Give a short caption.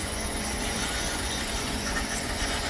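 Diesel locomotive running steadily at a distance: a constant low rumble with a steady hum over it.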